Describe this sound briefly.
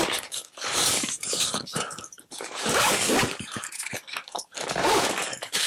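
Nylon backpack fabric rustling and scraping under hands fumbling over the pack's top lid in search of a zipper: an irregular string of loud brushing swishes with short breaks and a few brief squeaks.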